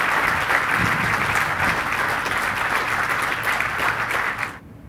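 Audience applauding, cut off abruptly near the end.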